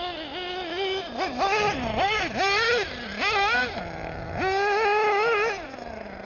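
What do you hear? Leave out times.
Small nitro engine of a 1/8-scale Team Associated RC8 buggy (LRP ZR.30) revving up and down over and over as the buggy is driven, its whine rising and falling in short bursts.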